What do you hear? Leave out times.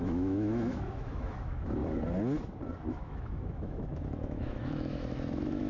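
Enduro motorcycle engine revving up and easing off again and again as the bike is ridden hard along a dirt track, heard on board the bike.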